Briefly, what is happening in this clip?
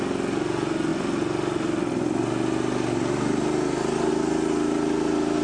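Energizer eZV3200P portable inverter generator's engine running under a heavy load from a hairdryer.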